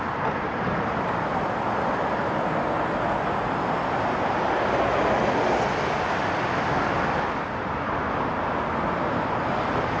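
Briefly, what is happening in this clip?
Steady road traffic noise from cars, buses and trucks passing on a busy multi-lane road.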